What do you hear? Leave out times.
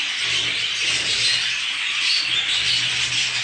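Budgerigars chattering and chirping continuously, a dense run of short twitters and chirps.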